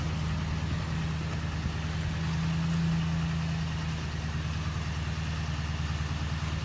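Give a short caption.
Pickup truck engine running steadily as the truck drives slowly along a muddy dirt road.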